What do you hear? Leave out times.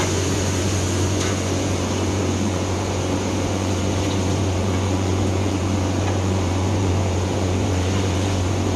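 Steady low mechanical hum of restaurant kitchen equipment.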